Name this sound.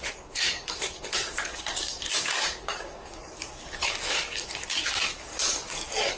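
adhesive sticker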